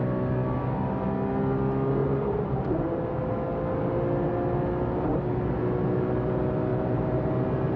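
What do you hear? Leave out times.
Porsche 997 GT3 RS Mk2's naturally aspirated 3.8-litre flat-six, heard from inside the cabin under hard acceleration. It climbs in pitch through the gears.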